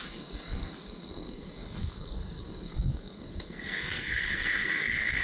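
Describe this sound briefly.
Crickets trilling steadily, with low rumbling knocks of handling on the microphone.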